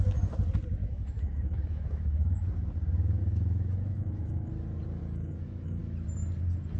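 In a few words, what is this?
UTV engine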